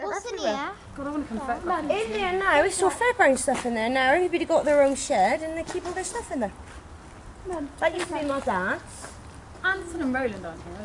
Efford Walk One: About the fort sheds and fairground families - About the fort sheds and fairground families
Plymouth, UK, 14 September, 18:35